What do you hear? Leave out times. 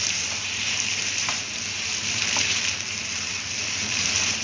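Chicken and cut green beans sizzling in a nonstick wok as they are stir-fried with a spatula: a steady frying hiss.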